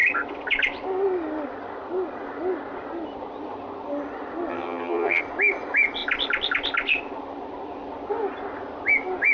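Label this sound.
bird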